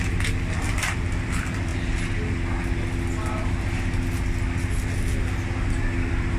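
Steady low rumble with a constant mechanical hum, and a few short crinkles of plastic bags being handled about half a second in.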